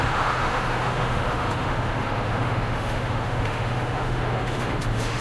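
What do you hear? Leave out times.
Queued cars idling and creeping forward in a concrete parking garage: a steady low engine hum under an even traffic hiss.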